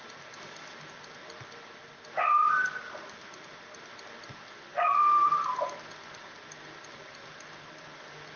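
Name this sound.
dog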